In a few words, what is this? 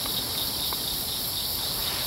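insects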